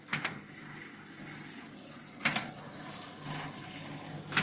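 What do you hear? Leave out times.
Automatic dough twist machine running.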